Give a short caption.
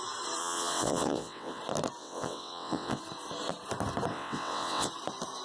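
Handling noise from a phone camera being picked up and moved about on a plastic tabletop.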